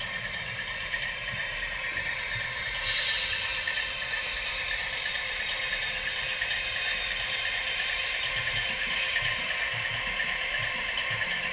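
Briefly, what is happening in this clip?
H0-scale model diesel locomotive running along the layout's track toward the microphone.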